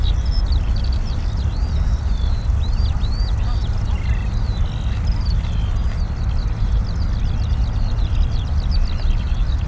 Tempelhofer Feld, Berlin - sky larcs, field ambience, WW2 aircraft
warm and sunny day in late spring, high grass, the meadows are protected from access by barrier tape because of bird protection, mainly sky larcs. 3 former WW2 aircrafts (not sure though..) passing-by, direction south east, maybe a transport from Tegel to Schönefeld airport.
(SD702, MKH8020 AB)
Deutschland, June 2020